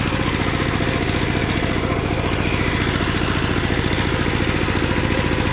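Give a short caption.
Two-wheel power tiller's single-cylinder diesel engine running steadily under load as it ploughs a flooded rice paddy, with a fast, even beat.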